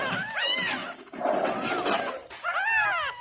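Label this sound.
kitten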